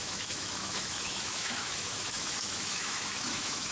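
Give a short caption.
Chicken masala bubbling and sizzling in a wok as it is stirred with a spatula, a steady spattering hiss with small scattered ticks.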